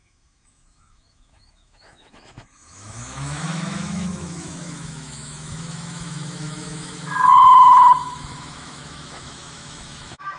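Hexacopter drone's motors spin up after a near-silent start, rising in pitch over about a second, then settle into a steady propeller hum as the drone lifts off and climbs. A short, loud high beep sounds once, around three-quarters of the way through, and the hum cuts off suddenly near the end.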